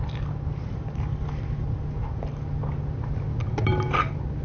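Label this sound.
cutlery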